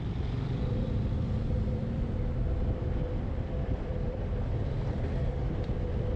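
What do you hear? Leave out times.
Wind rushing over a helmet-mounted microphone while riding a motorcycle, with the bike's engine humming steadily and tyre and road noise underneath.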